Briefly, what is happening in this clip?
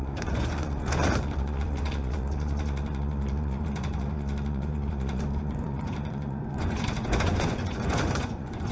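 Dennis Trident double-decker bus heard from the upper deck while driving.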